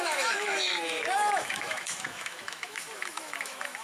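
Several men shouting during a football match, overlapping calls with the loudest, a held shout, about one and a half seconds in. The voices then thin out and scattered sharp knocks and taps follow.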